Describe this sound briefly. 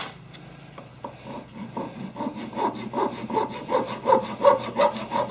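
Hand file rasping back and forth across the soft metal of an AR-15 A2 rear sight aperture clamped in a vise, cutting a V-notch.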